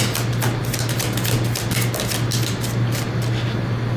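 Tarot cards being shuffled by hand: a quick run of light card clicks that thins out after about two and a half seconds.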